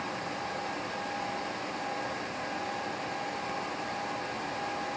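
Steady fan hum with a thin, steady whine.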